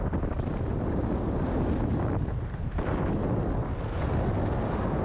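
Wind buffeting the microphone of a skier's camera during a downhill run, a continuous loud low rumble, with the hiss and scrape of skis on packed, groomed snow above it.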